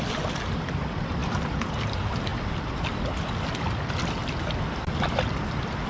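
A hooked tilapia splashing and thrashing at the water's surface as it is pulled in on a hand pole, with small irregular splashes over a steady background hiss.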